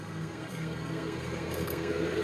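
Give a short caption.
A vehicle engine running and growing steadily louder as it draws near.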